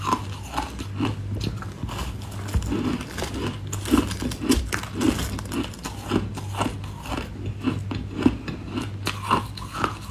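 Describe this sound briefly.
A person biting and chewing crumbly white ice close to the microphone: a dense, steady run of crisp crunches throughout.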